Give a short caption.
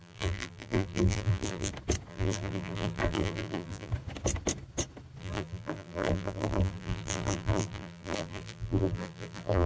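Hand screwdriver driving screws back into the side of an LG washer's sheet-metal cabinet: faint scattered metal clicks and scraping.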